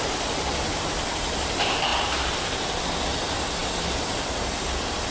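Seoul Subway Line 6 train standing at an underground platform with its doors open: a steady hum and hiss of the train and station, with a short, sharper hiss about one and a half seconds in.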